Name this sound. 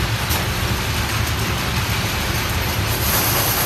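machinery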